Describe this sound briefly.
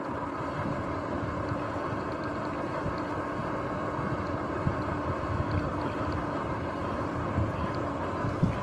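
Sur-Ron X electric dirt bike ridden over rough grassy ground: the steady high whine of its electric motor over a rushing, rumbling ride noise.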